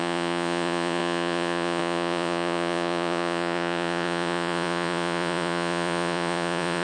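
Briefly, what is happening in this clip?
Barn misting cooling system running.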